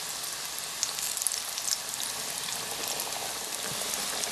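Flour-coated chicken tenders deep-frying in hot oil just after going in: a steady sizzle with a dense patter of small crackles and pops.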